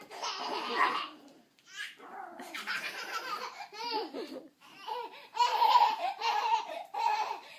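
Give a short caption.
A small child laughing in about five high-pitched bursts.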